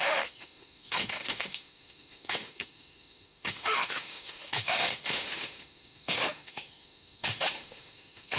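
A long-handled harvesting chisel (dodos) chopping into the thick stalks of oil palm fronds at the base of a low palm. It gives irregular sharp chops, about one a second, some followed by a brief rustle or tearing of the cut fronds.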